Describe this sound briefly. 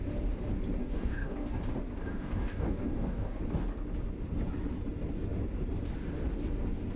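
Passenger sleeper train running along the track: a steady, loud rumble of the carriage with scattered clicks and faint squeaks from the wheels and car body.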